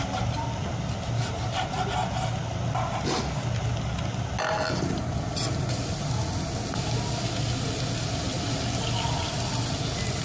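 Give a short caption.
A kitchen knife knocking on a wooden cutting board as meat is cut, a few uneven strokes.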